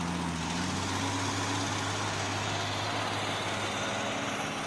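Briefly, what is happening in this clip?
New Holland TG285's six-cylinder Cummins diesel engine running steadily under heavy load, pulling a five-furrow plough.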